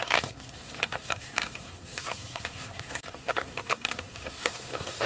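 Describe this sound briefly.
Bamboo poles knocking and clicking together, with rustling, as a rope-lashed bamboo frame is handled, tied and climbed on.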